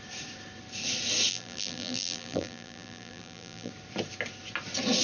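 Flat paintbrush with tempera paint brushing on paper and on the palette: several soft swishing strokes, with a few small taps in between.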